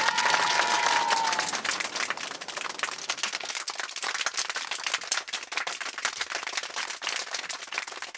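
A group of people clapping, a dense patter of hand claps that grows gradually quieter.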